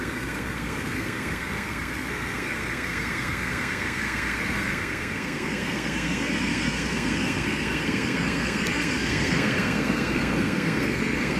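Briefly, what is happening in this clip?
Jet airliner engines running, a GOL Boeing 737 on a rain-soaked runway, heard as a steady rushing noise.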